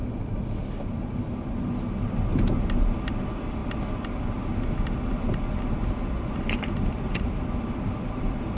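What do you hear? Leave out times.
Car driving slowly: steady engine and road rumble heard from inside the cabin, with a few light clicks.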